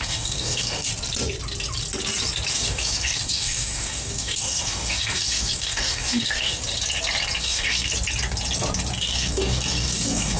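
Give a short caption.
Bread-coated tuna pies deep-frying in hot oil in a stainless steel pan, a dense crackling sizzle, as metal tongs turn the pieces and lift them out.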